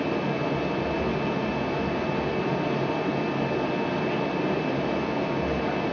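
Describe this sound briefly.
Tanker truck's engine running steadily as the truck moves slowly: a constant rumble with a thin, steady high tone over it.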